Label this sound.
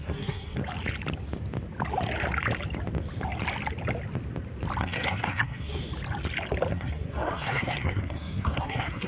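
wading footsteps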